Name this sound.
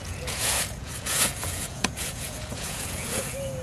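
plastic bag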